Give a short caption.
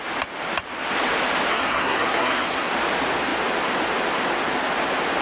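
A hatchet knocking a wooden stake into the ground.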